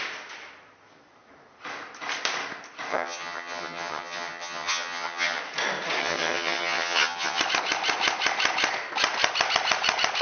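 Airsoft guns firing: one sharp shot at the start, then from about two seconds in a long run of sharp, rapid shots, several a second.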